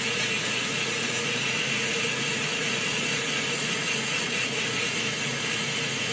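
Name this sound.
blast gun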